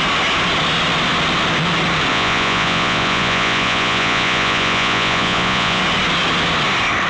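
Small quadcopter drone's motors and propellers running in flight, a loud steady whir picked up by the drone's own onboard camera microphone, with a faint low hum that wavers in pitch.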